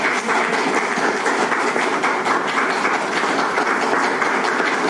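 Steady applause from a room of onlookers.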